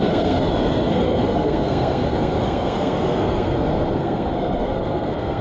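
Ocean surf washing over and around a rock ledge: a steady rushing noise that swells slightly about half a second in.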